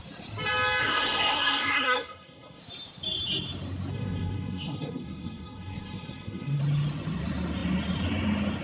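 A vehicle horn sounding one long blast of about a second and a half, then a brief high beep a little later, over the steady rumble of city street traffic.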